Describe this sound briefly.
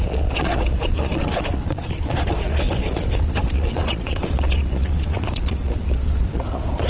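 Close-miked chewing and biting on a mouthful of rice, omelette and raw sambal matah (chopped chilies and shallots), with crunching and many small wet mouth clicks.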